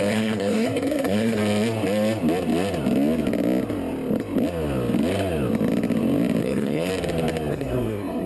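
Dirt bike engine revving up and down over and over as the rider works the throttle along a rough single-track trail, with a steady stretch at the start. Short knocks and clatter from the bike over the rocky ground come through between the revs.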